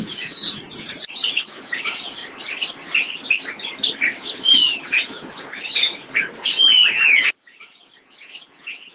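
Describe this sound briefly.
A chorus of small birds chirping and twittering, a dense stream of quick high chirps and short falling calls.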